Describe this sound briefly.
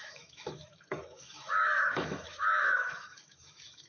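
Wooden spatula stirring thick, wet chicken gravy in a kadai, with squelching and a few sharp knocks against the pan.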